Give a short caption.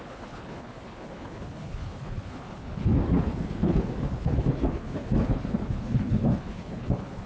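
Steady rain hiss.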